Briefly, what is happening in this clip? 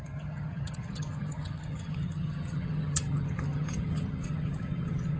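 A cat eating wet food off a plate.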